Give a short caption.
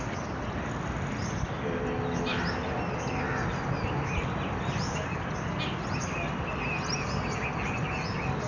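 Scattered short chirps and calls of small birds over a steady low background rumble.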